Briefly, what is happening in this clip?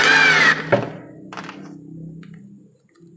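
Daewoo 3.6 V cordless lithium screwdriver's motor whining as it drives a screw.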